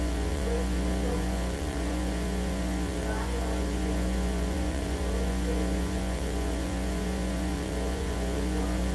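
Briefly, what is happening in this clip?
Steady electrical mains hum with a stack of overtones, running unchanged.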